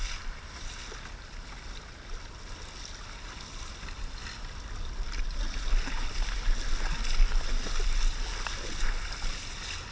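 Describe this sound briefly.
Kayak paddle strokes splashing and water washing along the hull of a sit-on-top kayak, swelling and fading with each stretch of strokes, over a low wind rumble on the microphone.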